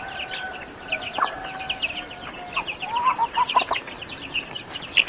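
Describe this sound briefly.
Chickens and chicks at feed.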